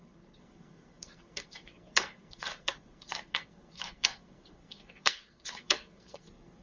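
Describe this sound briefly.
A stack of 2021 Panini Mosaic football cards being flipped through by hand, each card making a sharp click or short swish as it slides off the one beneath.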